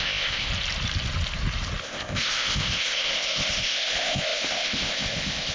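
Pieces of catfish frying in very hot oil, a steady loud sizzle that grows brighter about two and a half seconds in, over a low uneven rumble.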